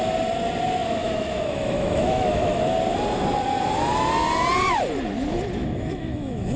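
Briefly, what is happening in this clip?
Racing quadcopter's brushless motors and propellers whining, picked up by the onboard camera, with a noisy rush of air under the tone.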